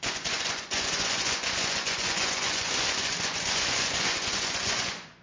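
A string of firecrackers going off: a few separate cracks, then a dense, rapid crackle for about four seconds that stops a little after four and a half seconds in.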